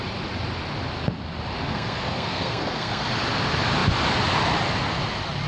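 Surf washing on the beach, a steady rushing noise that swells to its loudest about four seconds in and then eases, with two sharp bangs of distant aerial firework shells bursting, about a second in and about four seconds in.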